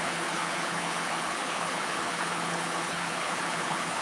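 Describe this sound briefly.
Steady hum and fan-like hiss of a Taiwan Railway EMU700 electric multiple unit standing at an underground platform with its auxiliary equipment running, ready to depart.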